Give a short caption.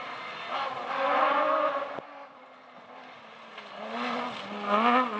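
Rally car engine at high revs.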